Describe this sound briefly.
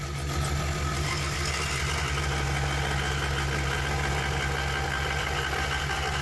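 Woodstar SD 16 scroll saw running steadily, its motor humming and its reciprocating blade cutting along a curve in a plywood piece.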